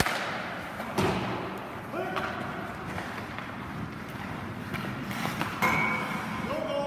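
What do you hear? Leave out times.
Hockey practice on an indoor rink: pucks and sticks striking at irregular intervals, giving repeated sharp knocks and thuds, over a bed of indistinct voices.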